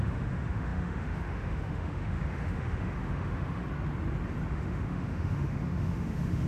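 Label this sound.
road traffic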